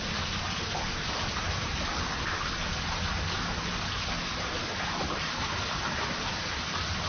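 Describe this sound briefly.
Steady hiss and patter of falling water drops striking the lake surface, with fine crackling throughout.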